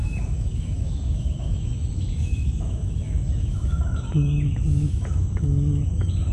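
Outdoor ambience: a steady high-pitched insect drone with scattered short bird chirps over a low background rumble. A little past halfway come three short, low hummed notes.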